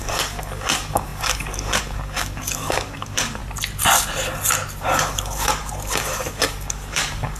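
Close-miked eating: a yellow seeded dessert being bitten and chewed, a run of sharp crackly clicks about two a second over a faint steady low hum.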